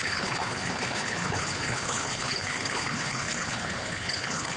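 Clean water trickling and running steadily into a dug, well-like pit.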